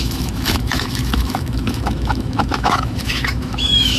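Light clicks and knocks from handling a small orange plastic case of folding metal utensils: one about a second in and two close together near three seconds.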